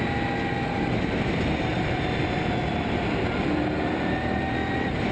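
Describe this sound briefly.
Lotus Esprit V8 race car's engine at racing speed, heard from inside the cockpit, its pitch rising again and again through the gears and dropping briefly on downshifts for corners.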